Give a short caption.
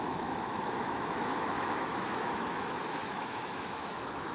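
Ocean surf washing onto a sandy beach: a steady rush that swells and eases.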